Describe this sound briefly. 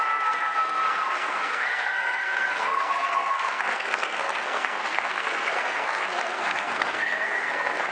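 Audience applauding steadily after an orchestral piece, with a few cheers rising over the clapping.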